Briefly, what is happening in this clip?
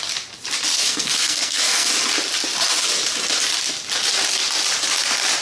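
Wrapping around a book being torn open and crumpled by hand.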